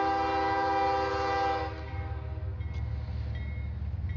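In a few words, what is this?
train horn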